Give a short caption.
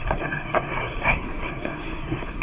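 Scrapes, clicks and knocks of cavers clambering over wet boulders.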